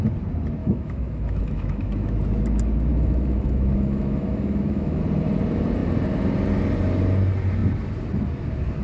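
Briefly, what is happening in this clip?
A car driving steadily, its engine hum and tyre and road noise heard from inside the cabin, swelling and easing with speed.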